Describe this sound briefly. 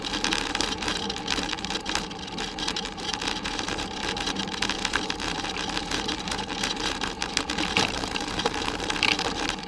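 A bicycle rattling and rumbling over a bumpy dirt forest track, heard through the bike-mounted camera, with a steady hum underneath.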